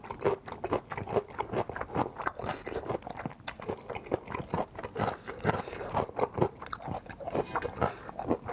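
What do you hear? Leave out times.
Close-miked chewing of boneless chicken feet and thick Chinese glass noodles: a dense run of small sticky clicks and crunches.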